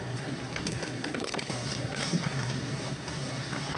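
A golf driver striking the ball off the tee: one sharp crack about one and a half seconds in, over faint outdoor background with a few light clicks.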